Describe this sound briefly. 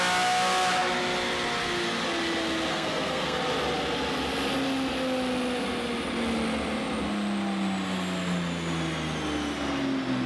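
Porsche 991 Carrera flat-six engine breathing through a Fabspeed Valvetronic aftermarket exhaust on a chassis dyno pull.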